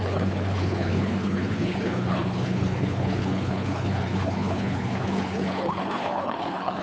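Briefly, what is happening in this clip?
Engines of several demolition-derby minivans running together, their low drones overlapping and holding fairly steady.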